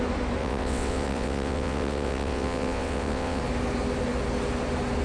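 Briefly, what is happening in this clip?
Idling bus engines, a steady deep drone with a constant hum.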